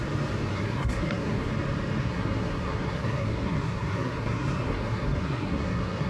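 A steady low mechanical hum, with one dull thump about a second in.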